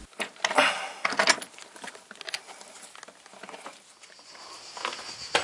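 Footsteps scuffing and crunching on a gritty concrete floor in a small concrete bunker room, in scattered soft steps and scrapes. A faint steady high whine comes in about four seconds in.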